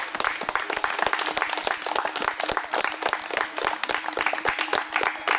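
A group of people applauding, many overlapping hand claps at an irregular, quick pace.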